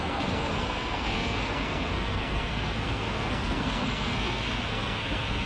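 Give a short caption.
Rainy city street ambience: a steady hiss of rain and car traffic on wet roads over a low rumble.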